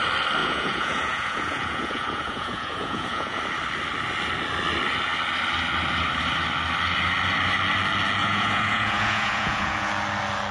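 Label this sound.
paramotor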